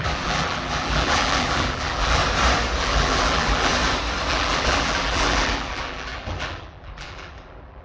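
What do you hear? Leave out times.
Garbage truck running and working close by.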